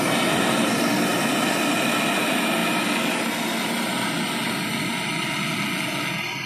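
Handheld canister gas torch burning steadily while it brazes a copper pipe joint on a refrigerator compressor, easing off a little near the end.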